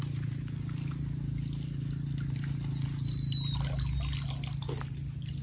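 Water splashing and trickling off a long-handled dip net as it is swept through a weedy ditch and lifted out, with small splashes and drips. A steady low hum runs underneath.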